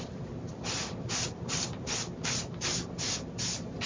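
Wet scrubber sponge with little bumps rubbed back and forth over a stencil sheet to wash the paste off it: a faint run of short swishes, about three strokes a second, with a brief pause just under a second in.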